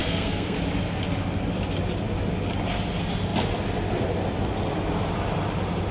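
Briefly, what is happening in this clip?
Steady low hum and rumble of a large airport terminal hall.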